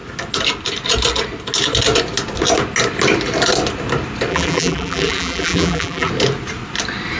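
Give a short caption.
Small clicks and knocks of brass pipe fittings being handled and fitted.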